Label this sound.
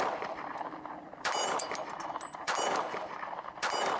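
pistol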